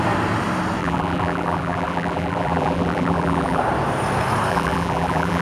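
Steady road traffic noise, motor vehicles running on a nearby road.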